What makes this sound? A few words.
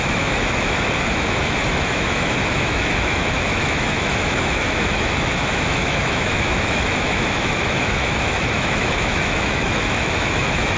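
river rapids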